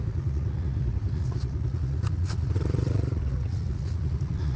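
Small dirt-bike engine running near idle with a fast, even putter, with a short rev about two and a half seconds in. A few light knocks come about two seconds in.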